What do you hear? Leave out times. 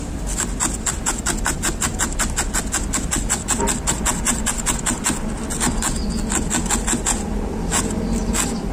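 Barbed felting needle stabbing again and again into wool.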